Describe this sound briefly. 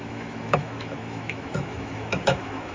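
Metal spoon and fork clinking and tapping against a ceramic soup bowl while eating bakso, meatball and noodle soup: sharp, separate clicks at irregular intervals.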